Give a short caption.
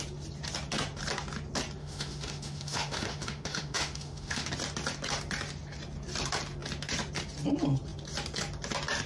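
Cards being handled and laid on a glass tabletop.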